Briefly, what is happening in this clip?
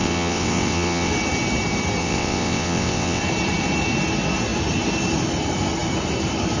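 Jet turbine engine running steadily on an airport apron: a loud, even rush with a faint steady whine.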